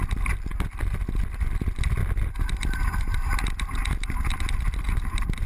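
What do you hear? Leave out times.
Mountain bike riding dirt singletrack, heard through a GoPro mounted on the bike without its rubber anti-rattle insert: a loud, steady rumble with dense rattling all through, the camera housing shaking against its mount.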